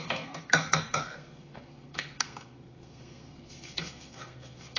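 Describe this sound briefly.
Eggs being beaten in a bowl.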